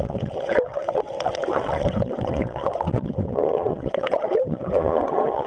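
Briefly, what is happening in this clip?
Muffled underwater noise picked up through a submerged waterproof camera: a steady low churning of water with many small clicks and knocks scattered throughout.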